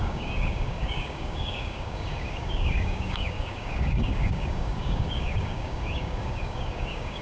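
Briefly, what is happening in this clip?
Birds chirping, many short calls overlapping, over a low rumble.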